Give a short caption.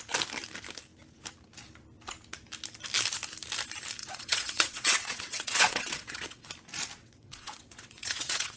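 Foil wrappers of Panini Prizm baseball card packs being torn open and crinkled by hand, in irregular bursts of crackling.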